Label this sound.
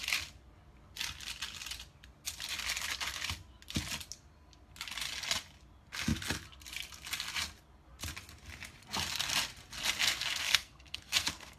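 paper rustling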